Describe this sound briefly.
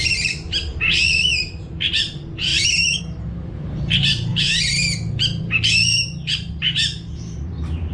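Orange-headed thrush singing.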